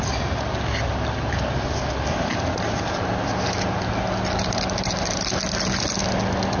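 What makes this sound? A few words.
metal jingle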